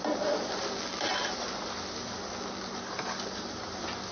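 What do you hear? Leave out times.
Elephant ear dough frying in shallow oil in an electric skillet, a steady sizzle.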